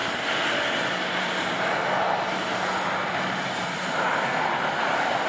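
Jet engines of a Boeing 737-800 airliner, CFM56 turbofans, running steadily as it rolls along the runway.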